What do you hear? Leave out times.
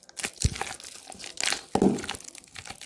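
Soaked, crumbled bar soap squeezed and kneaded in gloved hands, giving irregular wet crunching and crackling.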